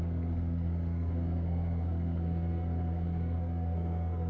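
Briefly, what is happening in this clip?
Steady drone of an abra's inboard diesel engine running at an even speed, heard close up from on board the boat.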